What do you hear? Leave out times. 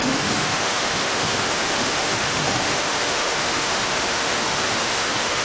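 Steady rain falling, an even hiss at a constant level.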